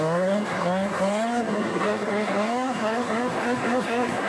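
Snowmobile engine revving up and down over and over, its pitch rising and falling about twice a second as the throttle is worked in deep snow.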